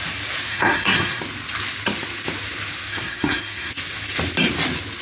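Wooden spoon stirring chopped shrimp and vegetables in a stainless-steel pot, with irregular scrapes and light knocks against the pot over a faint frying sizzle.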